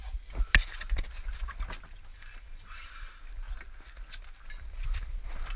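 Scattered knocks and clanks of scuba gear and the handheld camera being moved about on a dive boat deck, over an uneven low rumble.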